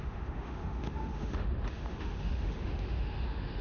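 Steady low rumble of street traffic, with a few faint clicks over it.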